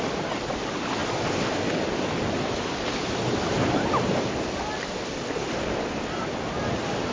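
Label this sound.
waves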